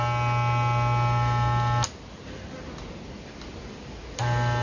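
Corded, mains-powered hair clipper running with a steady buzzing hum, on test after its faulty on/off switch was replaced with a mini rocker switch. The hum cuts off with a click about two seconds in and starts again with a click a couple of seconds later.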